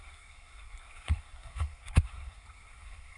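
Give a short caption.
Mountain bike rattling and rumbling down a rough dirt singletrack, with a steady low rumble on the camera microphone.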